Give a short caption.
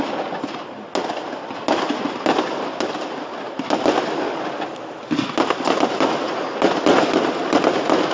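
Fireworks display.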